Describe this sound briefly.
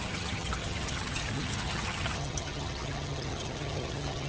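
Hot oil sizzling and bubbling hard as whole chickens deep-fry in a large stainless steel pot.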